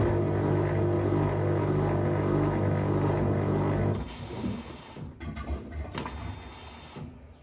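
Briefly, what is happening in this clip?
Fisher & Paykel WL8060P1 top-load washing machine mid-cycle.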